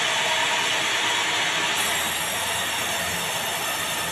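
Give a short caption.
Sawmill band-saw headrig running steadily with a mechanical clatter.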